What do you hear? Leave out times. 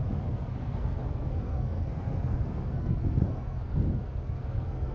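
Wind buffeting the microphone of a GoPro camera hanging from a kite: a steady low rumble, with a few gusts swelling briefly.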